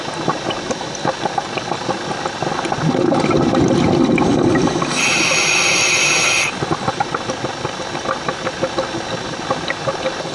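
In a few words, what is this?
scuba regulator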